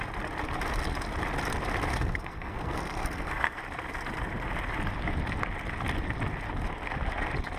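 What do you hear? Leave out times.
Mountain bike rolling down rocky, loose singletrack: tyres crunching over stones and gravel, with a steady run of rattles and knocks from the bike over the rough ground.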